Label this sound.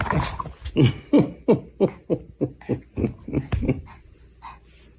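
dog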